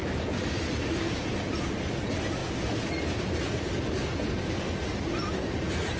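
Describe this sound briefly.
Freight cars of a mixed train, covered hoppers and tank cars, rolling slowly past: a steady rumble of steel wheels on rail with clickety-clack over the rail joints.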